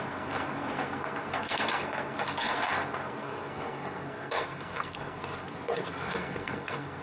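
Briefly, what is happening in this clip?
Kitchen utensils clinking and scraping in the metal inner pot of an electric pressure cooker as braised pork is seasoned with salt and stirred with a ladle. There are a series of separate sharp clinks.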